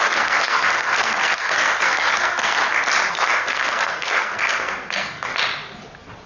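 Audience applauding; the applause dies away about five and a half seconds in, leaving a few last scattered claps.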